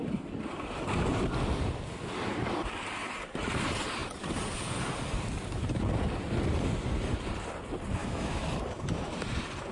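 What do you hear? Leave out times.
Skis hissing and scraping over thin, wind-scoured snow on a steep downhill run, surging with each turn, with wind rushing over the microphone.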